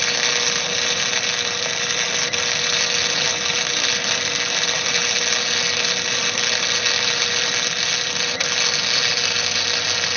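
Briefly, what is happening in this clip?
Electric arc welding on a steel fork tube.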